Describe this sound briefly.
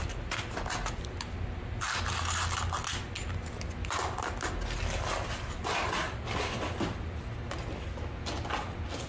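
Hands handling zipper tape and fabric pieces on a sewing table: scattered rustles and small sharp clicks.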